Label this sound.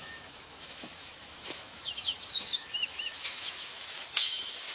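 bird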